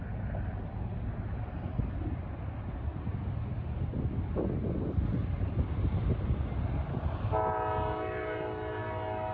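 Approaching freight train led by two CSX GE diesel locomotives, a steady low rumble, then the lead locomotive's air horn sounding one long chord about three-quarters of the way in, held for over two seconds.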